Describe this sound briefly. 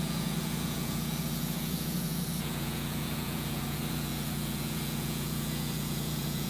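Wood-Mizer LT15 portable band sawmill running steadily while its band blade saws boards from a log. The engine note shifts slightly a few times.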